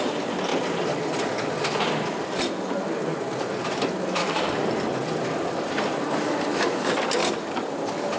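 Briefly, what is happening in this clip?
Automatic seedling-tray seeding line running: a steady mechanical clatter with irregular sharp clacks from its chain-driven conveyor and tray-pushing parts.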